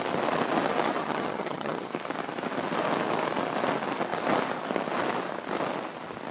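Heavy rain falling on wet pavement and grass: a steady, dense patter.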